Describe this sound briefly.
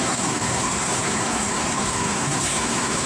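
An engine running steadily at idle.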